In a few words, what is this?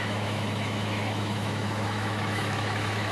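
fire engine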